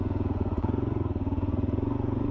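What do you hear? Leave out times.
Dirt bike engine running at a steady, moderate pace while riding a dirt trail, heard from on the bike, with a fast even pulsing from its firing strokes.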